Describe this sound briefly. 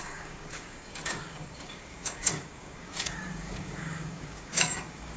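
A steel spanner and steel parts clinking and knocking against a steel machine frame during assembly: about eight scattered, sharp metal knocks.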